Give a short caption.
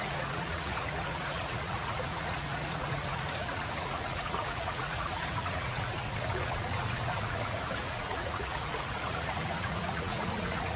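Shallow creek trickling and babbling over rocks and stones, a steady, even water sound.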